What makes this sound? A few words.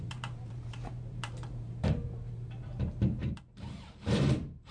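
cordless drill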